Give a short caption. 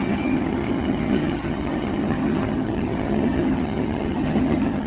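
Empty tank cars of a freight oil train rolling past on the rails.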